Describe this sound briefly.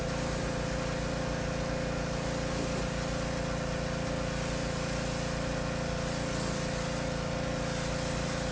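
Pressure washer running steadily, an unbroken motor-and-pump drone with a constant pitched hum, its water jet spraying down a semi truck.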